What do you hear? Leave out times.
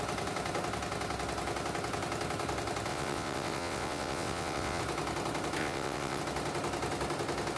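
CNY E900 portable computerised embroidery machine stitching steadily, a rapid, even run of needle strokes as the hoop carries the fabric. This is a test stitch-out after its mainboard was replaced.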